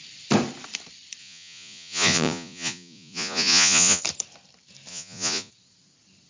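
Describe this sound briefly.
Handling noise from small hard objects being picked up and put down.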